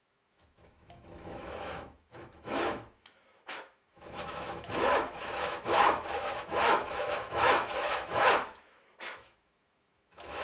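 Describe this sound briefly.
A cheap handsaw with hardened teeth cutting a softwood board in three runs of quick back-and-forth strokes, with short pauses between them.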